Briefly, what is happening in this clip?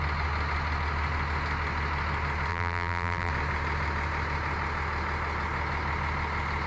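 Scania K340 bus's diesel engine idling steadily, heard up close in its open rear engine bay.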